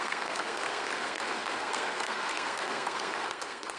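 Crowd applauding: dense hand-clapping that thins out and drops in level near the end.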